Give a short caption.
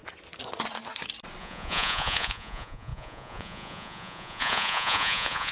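A string of separate crushes under a car tyre on asphalt: a water-bead balloon, a plastic bicycle tail light and broccoli are run over one after another.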